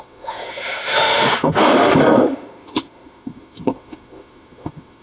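Sharp plastic clicks of a red hard-shell iPod Touch case being pressed and snapped onto the player by hand, with a long, breathy sigh about a second in.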